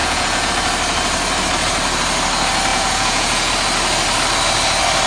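KME fire truck's diesel engine idling steadily.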